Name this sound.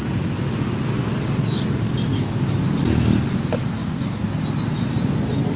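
road traffic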